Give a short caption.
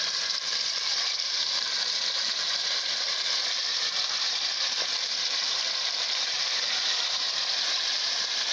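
Masala-marinated carp pieces deep-frying in hot oil in a wide metal kadai: a loud, steady sizzle.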